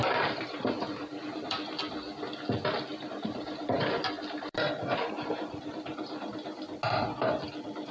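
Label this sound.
pots and utensils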